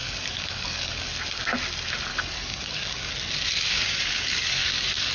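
Fish frying in a cast iron skillet: a steady sizzle that grows a little louder about three and a half seconds in, with a few light clicks from a utensil against the pan.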